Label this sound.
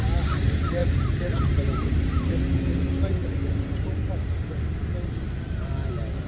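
bird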